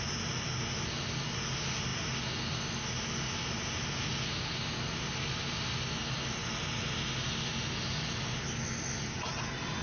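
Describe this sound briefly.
Hot air rework station blowing a steady hiss of hot air onto a metal shield plate on an iPad logic board, melting the solder along its edges.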